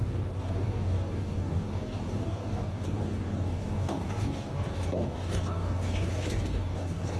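Boat engine running steadily with a low hum, with two short sharp knocks about four and five seconds in.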